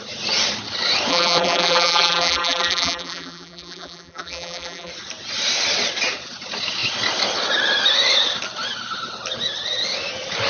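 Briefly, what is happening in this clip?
Electric-converted Mugen MBX8 1/8-scale RC buggy on a 4S LiPo, its motor whining up and down in repeated bursts as it accelerates, brakes and turns, with tyre scrub on the ground. The sound swells and fades as the buggy comes near and moves away.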